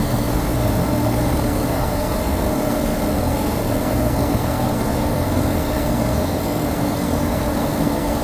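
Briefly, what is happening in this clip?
Steady drone of supermarket refrigeration compressors running in the machine room.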